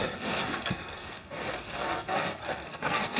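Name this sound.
foil insulation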